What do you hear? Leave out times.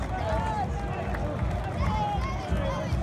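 A crowd of many voices talking and calling out over one another, with several high-pitched voices standing out.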